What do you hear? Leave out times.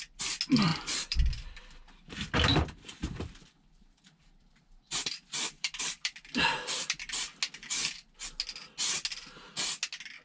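Aerosol spray can of plastic primer sprayed in many short spurts.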